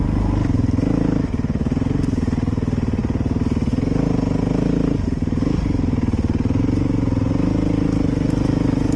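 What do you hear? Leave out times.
Dirt bike engine running continuously on a trail ride, its pitch rising and falling several times as the throttle is worked.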